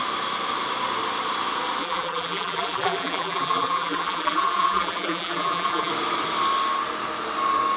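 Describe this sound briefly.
Radio-controlled scale Volvo wheel loader model running with a steady mechanical hum.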